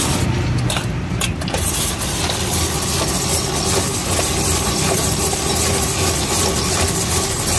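Hand-cranked cast-iron ice shaver grinding a block of ice into snow for a gola: a steady rasping with faint regular clicks about twice a second, over a low steady engine rumble.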